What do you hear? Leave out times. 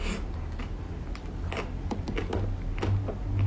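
Close-up crunchy biting and chewing of a coated sweet.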